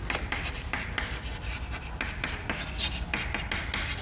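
Chalk writing on a chalkboard: an irregular run of quick taps and short strokes as words are written out.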